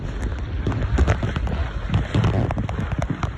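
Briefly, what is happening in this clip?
Wind buffeting the microphone and water rushing along the hull of a sailboat under way upwind, with many scattered sharp clicks and crackles through it.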